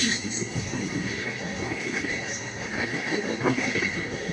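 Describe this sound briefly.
Cars of a CSX mixed freight train rolling past close by: a steady rumble of steel wheels on the rails, with a thin held squeal and repeated sharper screeches from the wheels.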